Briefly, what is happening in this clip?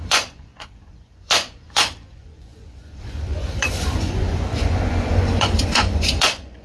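A hammer tapping on a 20 mm socket to drive a new bearing into a Yamaha YZ85 water pump housing: sharp taps in short groups of two to four, with pauses between.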